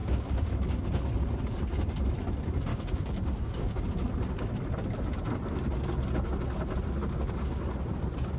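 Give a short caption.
Express conveyor car wash tunnel equipment running.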